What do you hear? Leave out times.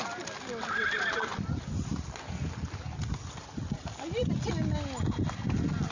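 Horses' hooves clip-clopping on gravel as several ridden horses walk past.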